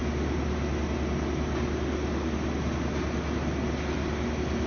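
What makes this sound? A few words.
car baler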